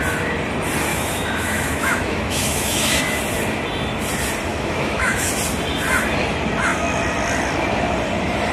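Crows cawing several times, scattered short calls, over a steady low rumble from a distant diesel-electric locomotive.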